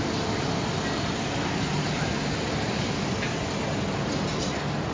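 Steady city traffic hum with engine noise, even in level, with no single vehicle or event standing out.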